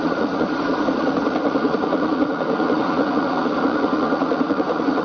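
Milling machine running with its end mill cutting a small brass block held in the vise: a steady motor hum with a fast fluttering cutting sound.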